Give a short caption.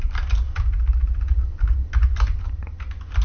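Computer keyboard typing: a few single keystrokes.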